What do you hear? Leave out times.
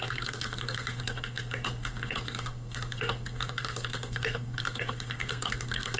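Continuous typing on an Idobao ID80 mechanical keyboard fitted with stock pre-lubed Gateron Cap Yellow linear switches and cubic keycaps. It is a quiet, rapid, irregular stream of key clacks, with occasional louder strokes.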